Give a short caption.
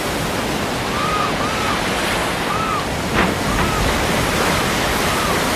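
Sea surf washing steadily around a rock.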